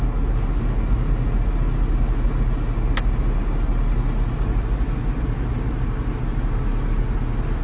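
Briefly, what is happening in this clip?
Steady low rumble of a motor vehicle's engine running.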